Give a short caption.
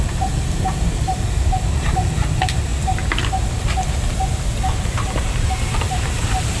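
Garlic sizzling gently in oil in a wok on a portable gas stove as it turns golden, stirred with chopsticks that click against the pan now and then. A faint, regular ticking runs underneath, over a low rumble of wind.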